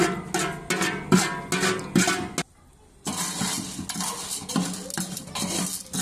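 Metal spoon stirring popcorn kernels with oil and salt in a metal pot: repeated clinks and scraping, broken by a short silent gap about two and a half seconds in.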